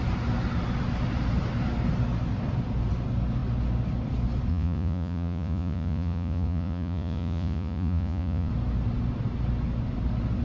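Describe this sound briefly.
Steady low hum inside an NJ Transit Multilevel passenger coach standing at a station, its onboard equipment running while the train is stopped.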